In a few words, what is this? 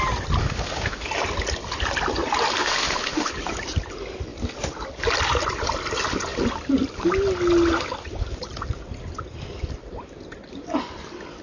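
water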